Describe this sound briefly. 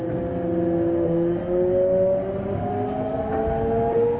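Running sound inside a Kintetsu 5200 series motor car as the train accelerates: traction motor and gear whine rising steadily in pitch over the rumble of the wheels.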